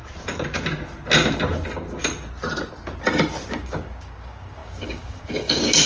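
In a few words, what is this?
casting tools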